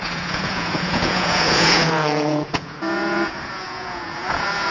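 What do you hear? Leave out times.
Rally cars driven hard past the roadside, engines revving up and dropping back again and again through gear changes.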